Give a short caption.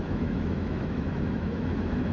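Freight train of boxcars rolling past: a steady low noise of wheels on the rails, with no horn or breaks in it.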